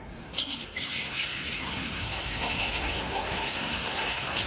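Cooking water from boiled spinach and toor dal being drained off a steel pressure-cooker pot into a steel vessel below: a steady pouring stream of liquid that starts about a second in.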